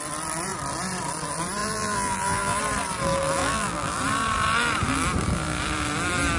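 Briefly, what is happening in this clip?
Two-stroke Zenoah gas engine of a radio-controlled race catamaran running at speed on the water, its pitch rising and falling as it throttles and turns.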